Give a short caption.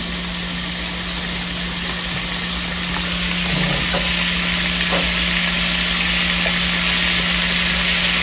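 A large stockpot of seafood-boil broth at the boil gives a steady bubbling hiss that grows slightly louder. A few small knocks and splashes come as cut red potatoes are dropped in one at a time. A steady low hum runs underneath.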